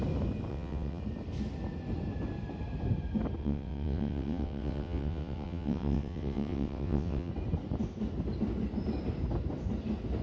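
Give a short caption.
Container wagons of a long freight train rolling past at speed, the wheels clattering over the rail joints in a continuous rumble.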